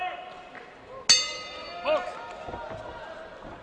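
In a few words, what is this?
bell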